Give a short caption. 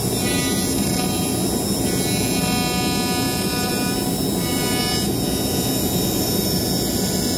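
Laguna iQ CNC router running steadily, its spindle whining as a 60-degree V-bit carves grooves in wood at 100 inches per minute.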